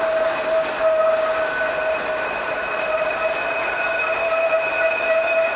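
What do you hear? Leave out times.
Freight train rolling past with its wheels squealing against the rail.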